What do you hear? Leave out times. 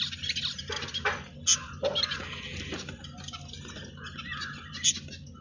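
Budgerigars chirping and chattering with sharp clicks over a low steady hum.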